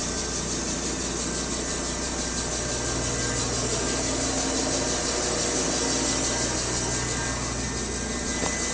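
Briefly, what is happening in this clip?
Electric band sawmill running with its blade sawing through a log.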